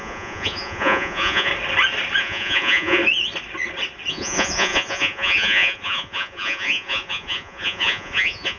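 A small monkey chattering and squealing in quick, high, rising squeaks, many a second, starting about half a second in.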